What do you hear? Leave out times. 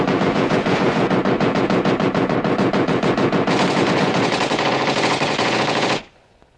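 Machine-gun fire.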